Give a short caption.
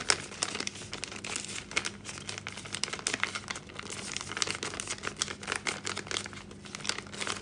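A large sheet of origami paper, folded into many layers, being handled and folded by hand: continual rustling and crinkling as it is shaped and creased.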